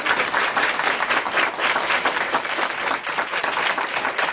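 Audience applauding: many hands clapping together at an even, sustained level.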